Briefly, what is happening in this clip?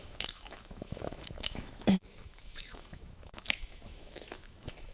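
Close-miked eating: crisp crunching and chewing of deep-fried, crumb-coated balls, with irregular crackles and a few louder crunches as they are bitten.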